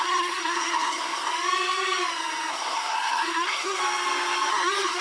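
Small quadcopter with four ducted-fan propellers flying, its electric motors and propellers giving a steady high whine. The pitch rises and dips a few times.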